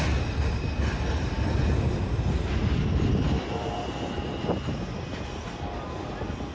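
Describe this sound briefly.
New York City Subway train running through the station.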